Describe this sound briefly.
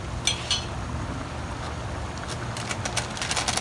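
Chicken caldereta simmering in an aluminium pan, its thick tomato sauce bubbling and popping at the boil.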